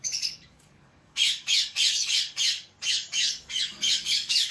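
Shrill bird squawks, a brief pair at first, then a rapid run of about four calls a second from about one and a half seconds in.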